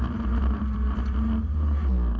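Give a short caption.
Banger racing car's engine running loud and being revved hard, heard from inside its stripped-out shell, its pitch rising and falling.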